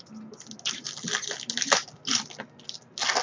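Football trading cards being flipped and slid against each other in the hands: irregular crisp rustles and snaps of card stock, loudest about a second in and again past three seconds.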